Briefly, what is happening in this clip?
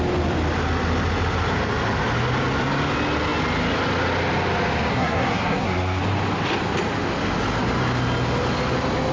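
A slow convoy of heavy diesel gas-drilling trucks (frack, sand and water trucks) passing close by, engines running and their pitch rising and falling as they pull through.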